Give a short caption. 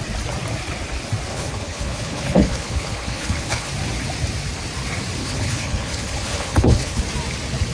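Bare feet landing single-leg hops on a rubber training mat laid over wooden dock planks.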